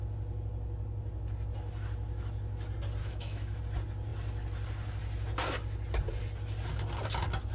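Paper towels rustling and rubbing as dirty water is wiped out of a dishwasher's sump. A couple of louder crumpling, scraping strokes come in the last few seconds, over a steady low hum.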